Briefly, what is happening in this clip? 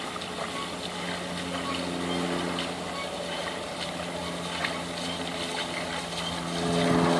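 Moped engine running at a steady low speed as the bike is pushed through floodwater.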